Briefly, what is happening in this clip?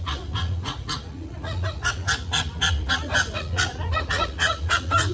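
A flock of American flamingos honking.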